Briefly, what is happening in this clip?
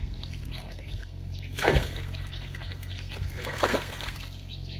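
Cast net being hauled out of the water over the side of a wooden boat: water splashing and dripping off the mesh in repeated bursts.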